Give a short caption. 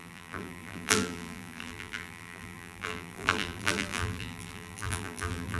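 Hand screwdriver driving a mounting screw through a plastic keypad base into a metal door, with scattered clicks and light knocks of the tool and screw.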